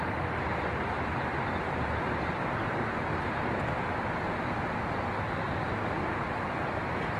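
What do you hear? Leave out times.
Metrolink diesel locomotive running steadily as its passenger train rolls slowly in: a constant, even engine sound.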